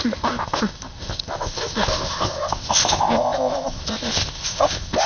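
Hens clucking in short, wavering calls, in two spells.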